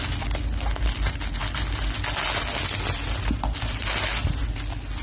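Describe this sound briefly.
Plastic bubble wrap crinkling and rustling as a parcel is unwrapped by hand, in irregular crackles.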